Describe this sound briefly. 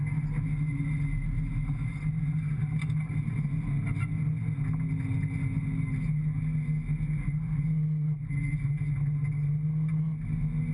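The rally car's 5.7-litre Hemi V8 running hard across sand, heard from inside the cabin.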